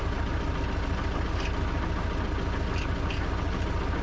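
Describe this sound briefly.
Tractor engine running steadily under load while hauling a log with a hydraulic log grapple.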